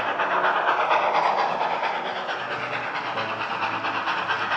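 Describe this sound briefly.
H0-scale model of the ÖBB class 52 steam locomotive running past, with a steam chuffing and hissing sound and its wheels clicking over the track.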